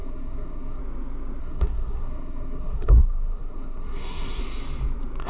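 Steady low rumble of background noise with a single sharp knock about three seconds in, a fainter click before it, and a soft hiss about a second after it.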